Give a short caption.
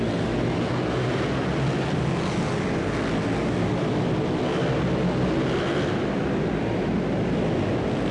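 Ice speedway motorcycles racing in an indoor arena, their engines running under a steady wash of crowd noise that fills the hall.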